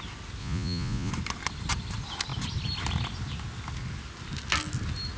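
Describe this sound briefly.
Handling noise: several sharp clicks and taps as hard plastic wobblers with treble hooks are picked up and turned over by hand, over a low rumble.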